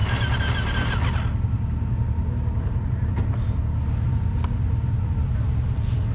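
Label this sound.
ATV starter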